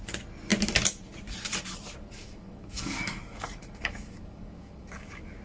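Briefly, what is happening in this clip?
Paper scraps being handled and shifted about on a work surface: scattered rustles and light taps.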